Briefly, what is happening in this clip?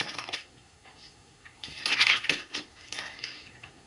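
Plastic exercise wheel spinning and rattling as a sugar glider runs in it, with the light clicks of its claws.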